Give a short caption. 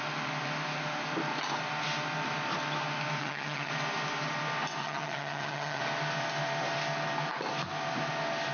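Steady mechanical hum of kitchen equipment.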